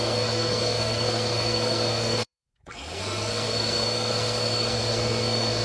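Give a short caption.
Vacuum cleaner running steadily: a low motor hum with a high whine on top.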